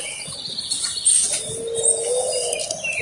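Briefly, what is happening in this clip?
A dove cooing.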